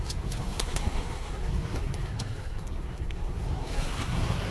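Small fishing boat at sea: a steady low rumble of wind and water, with scattered knocks and clicks, and a short rush of water shortly before the end.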